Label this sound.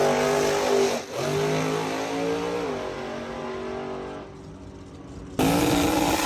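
race car engine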